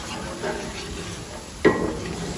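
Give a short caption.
Wooden spoon stirring and scraping thick tomato sauce in a pan, with three sharp knocks of the spoon against the pan.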